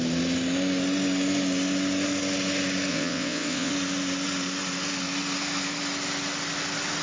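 Super stock diesel pulling truck running flat out under load as it drags the sled, its engine note steady and loud with a high whistle over it. The engine note and the whistle both fall away near the end.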